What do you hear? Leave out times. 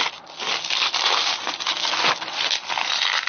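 Plastic bubble wrap crinkling and crackling as hands handle it and begin to unwrap it, with many short sharp crackles.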